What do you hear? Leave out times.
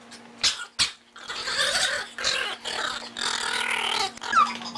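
Small puppy growling in play while wrestling with a person's hand, after a few sharp clicks and taps.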